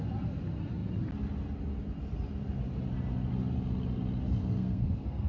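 Low, steady rumble of a motor engine heard over outdoor ambience, with a faint hum that comes up through the middle.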